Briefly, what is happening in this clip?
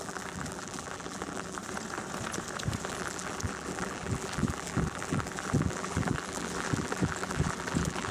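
Wheels of a dog-drawn rig rolling fast over a gravel path: continuous crunching and rattling with many irregular small knocks.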